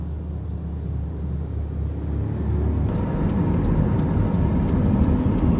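Car noise heard from inside the cabin: a low steady rumble that grows louder and rougher about three seconds in, as the road noise of driving comes up.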